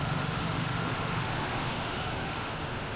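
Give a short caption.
Steady road and traffic noise from a moving vehicle.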